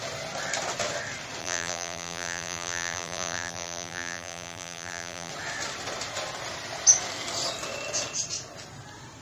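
A bird calling in a run of short repeated notes, about two a second, over a steady background hiss. A few sharp clicks come near the end.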